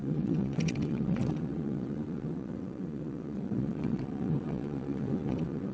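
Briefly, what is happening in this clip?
Steady engine and road rumble inside a small car's cabin while it drives.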